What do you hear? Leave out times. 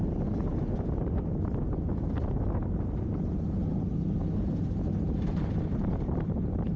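Race car engine heard from inside the cockpit, running steadily at low speed.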